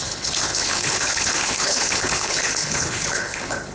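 Audience applauding, a dense patter of clapping that dies away near the end.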